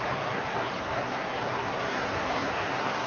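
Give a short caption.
Muddy floodwater rushing down a street as a torrent, a steady wash of water noise with rain falling.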